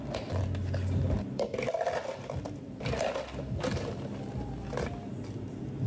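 Scattered clinks and knocks of drink-making at a café counter: a stainless pitcher and plastic cups of ice handled and set down, and ice cubes rattling. Near the end, water is poured over ice. A steady low hum runs underneath.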